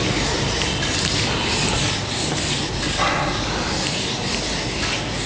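Whiteboard duster rubbing across a whiteboard in repeated back-and-forth wiping strokes, faint and hissy.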